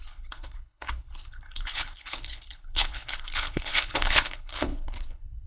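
A foil trading-card pack wrapper being torn open and crinkled by hand: a quick run of sharp crackling rips and rustles, thickest in the middle and dying away near the end.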